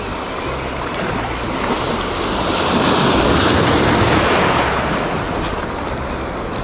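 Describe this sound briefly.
A sea wave swells and breaks over the rocks.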